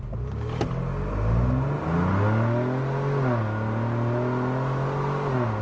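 Ford Bronco's 2.7-litre twin-turbo EcoBoost V6 accelerating hard from a stop through a Corsa cat-back exhaust. The exhaust note climbs in pitch, drops at a gear change about three and a half seconds in, climbs again and drops at a second shift near the end. It is heard from inside the cabin with the front and rear windows open.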